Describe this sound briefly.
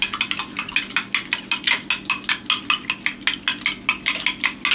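Metal fork beating eggs in a glass bowl, clinking against the glass in a rapid, even rhythm.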